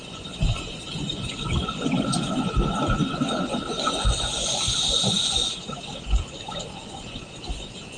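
Scuba regulator breathing underwater: a hiss of air through the regulator for a couple of seconds about halfway through, with a faint low bubbling rumble and a few soft knocks.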